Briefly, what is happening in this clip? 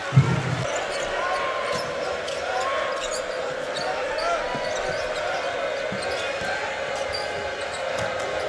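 Basketball arena game sound during live play: a steady crowd murmur with scattered short knocks and squeaks from the court. It starts almost quiet.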